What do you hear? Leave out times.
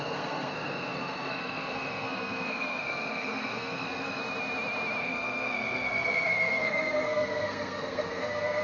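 CAT DX13 cordless drill in low gear running under a steadily increasing load on a torque dynamometer: a steady motor-and-gearbox whine that slowly drops in pitch as the load drags its speed down.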